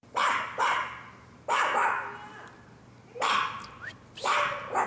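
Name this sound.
dog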